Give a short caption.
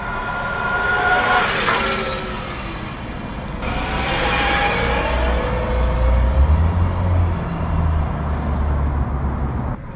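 Whine of an electric motorcycle's 3000-watt mid-drive motor and integrated four-speed gearbox as it rides back and forth.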